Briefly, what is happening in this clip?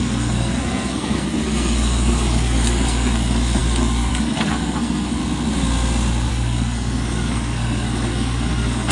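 SANY SY55C mini excavator's diesel engine running steadily as the machine works and tracks across muddy ground, with a few sharp metallic clicks now and then.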